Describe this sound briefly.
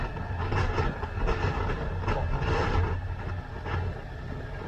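Motorcycle engine running on the move with heavy wind buffeting on the helmet microphone.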